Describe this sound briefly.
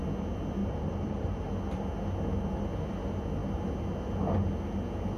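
ČD class 640 RegioPanter electric multiple unit running along the line, heard from the driver's cab: a steady rumble of the wheels on the rails with a low electrical hum.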